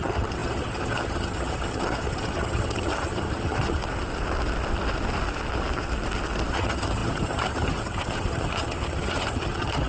Inkūnai, Lithuania, ant nest
Ant nest recorded with a pair of omni mics and diy "stick" contact microphone